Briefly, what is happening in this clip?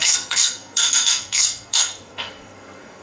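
Metal spoon scraping and tapping against a dish while scooping crushed green chillies onto raw mutton.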